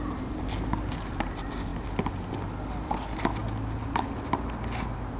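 One-wall handball rally: irregular sharp smacks of the small rubber ball off gloved hands, the concrete wall and the asphalt, mixed with quick footsteps, over a steady low rumble.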